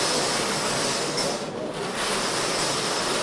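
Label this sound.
lottery cage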